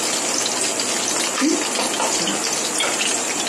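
Whole spices (cinnamon, bay leaf and cloves) sizzling steadily in hot oil in a wok, with scattered clicks of a wooden spatula scraping against the pan as they are stirred. This is the first frying of the whole spices in the oil to release their aroma.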